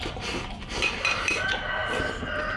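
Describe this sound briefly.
Chopsticks clicking and clinking against porcelain bowls and plates as two people eat, in many short, irregular taps.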